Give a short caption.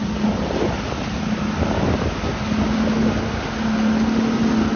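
Motorboat's engine running steadily under way, a low drone that dips and comes back, with wind buffeting the microphone.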